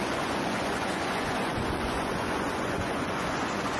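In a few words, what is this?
stream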